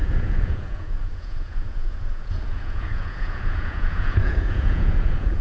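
Wind rumbling on the microphone while snowboarding downhill at speed, with the hiss of the snowboard scraping over packed snow. The hiss swells near the start and again in the middle as the board turns.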